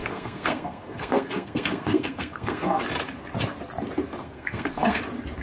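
A short-muzzled dog sniffing with its nose pushed into the holes of a cardboard treat box. Scattered light knocks and scrapes come from the cardboard as it searches.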